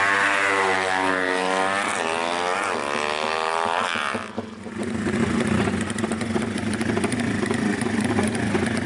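Drag-race motorcycle engine revved hard and held high for about four and a half seconds, its pitch swinging up and down, then dropping away suddenly. After that, engines run on with a rough, steady idle.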